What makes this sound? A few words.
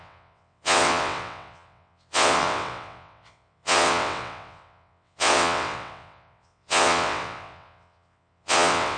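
pistol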